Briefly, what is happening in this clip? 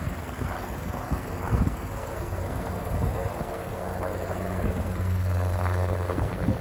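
Prototype all-electric Mosquito ultralight helicopter running: the electric drive motor's steady whine and the rotor's chop.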